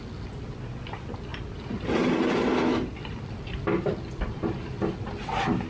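A person sips noisily from a paper drink cup: one loud slurp lasting just under a second, about two seconds in. Then come a few short wet mouth clicks and smacks while eating.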